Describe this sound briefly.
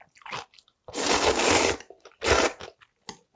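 Close-miked eating of instant seafood ramyeon.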